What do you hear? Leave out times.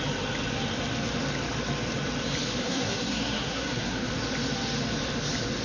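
Kashmiri spiced gravy of water and lemon juice bubbling in a pan over a turned-up gas flame, a steady noisy boil that swells now and then, over a steady low hum.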